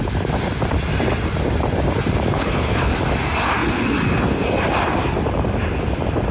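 Philippine Airlines Airbus A330 twin-jet at takeoff thrust as it lifts off and climbs away, its engines running as a loud, steady jet roar that swells at its loudest about three and a half to four and a half seconds in.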